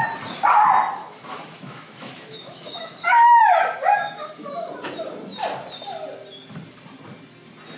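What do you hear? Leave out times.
German Shepherd puppies barking and yipping in play-guarding.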